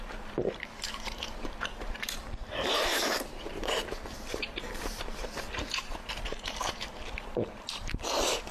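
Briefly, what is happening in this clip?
A person chewing and biting oden (fish balls and the like) close to a clip-on microphone: steady wet mouth clicks.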